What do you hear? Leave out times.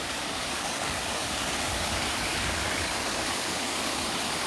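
Small mountain stream rushing and splashing over rocks, a steady hiss of water.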